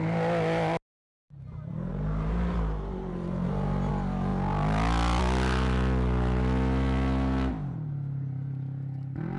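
Rally buggy engines revving hard as the buggies power-slide past on a dirt track, the pitch climbing and falling with the throttle. The sound cuts out for half a second about half a second in, then a buggy holds high revs for several seconds before the engine note drops away near the end and another rises.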